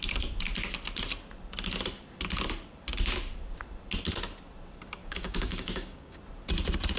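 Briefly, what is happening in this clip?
Typing on an IKBC full-size mechanical keyboard with Cherry MX Brown switches: a fast, continuous run of key clacks.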